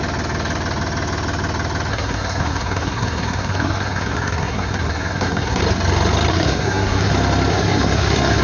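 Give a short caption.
Sonalika DI 50 RX tractor's diesel engine running steadily while its hydraulics tip a loaded trolley.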